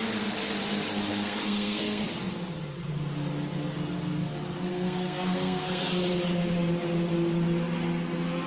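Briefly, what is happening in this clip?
Racing cars, saloons and open-cockpit lightweights, running hard past the grandstand one after another.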